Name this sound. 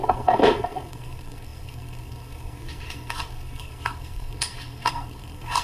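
pistol magazine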